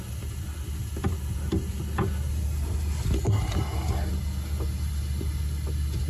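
Small metallic clicks and taps, four of them about a second and a half to three and a half seconds in with the last the loudest, as a hex-socket plug is worked by hand back into a hydraulic valve block, over a steady low hum.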